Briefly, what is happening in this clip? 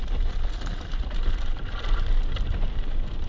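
Mountain bike descending a rocky trail.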